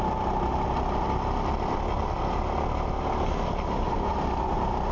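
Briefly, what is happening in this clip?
Go-kart motor running as the kart is driven around the track, its pitch rising and falling with the throttle, over a steady rumble.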